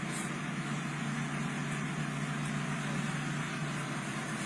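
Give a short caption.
Motor vehicle engine running steadily, a low drone under an even hiss of street noise.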